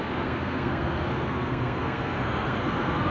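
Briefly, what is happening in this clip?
Continuous freeway traffic: cars passing at speed, a steady mix of tyre noise and engine drone that swells as vehicles go by.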